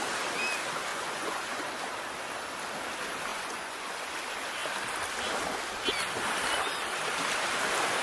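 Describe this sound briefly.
Sea water washing and surging against a rocky shore, with wind rumbling on the microphone; the wash swells and eases.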